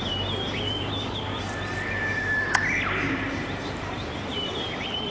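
Small birds chirping: many short, high chirps repeat throughout, with a longer whistled note near the middle ending in a single sharp click, over a steady low background hum.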